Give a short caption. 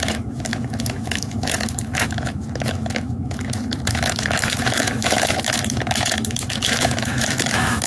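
Plastic candy-packet wrappers crinkling and tearing as small snack packets are handled and ripped open, in an irregular run of crackles.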